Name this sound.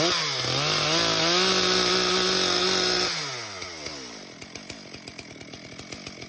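chainsaw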